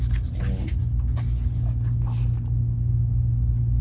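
Pages of a large glossy photo booklet being handled and turned: several short paper rustles and swishes in the first two and a half seconds, over a steady low hum.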